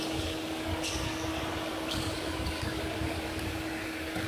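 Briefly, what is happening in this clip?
Indoor basketball court ambience.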